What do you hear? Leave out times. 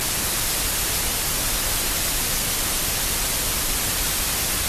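Steady electrical static: a white-noise hiss, brightest in the high frequencies, with no change in level.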